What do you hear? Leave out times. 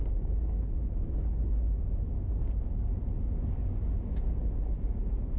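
Mitsubishi L300 Delica 4WD van driving on a gravel road, heard from inside the cab: a steady low engine and road rumble with a faint drone, and scattered sharp clicks and ticks throughout.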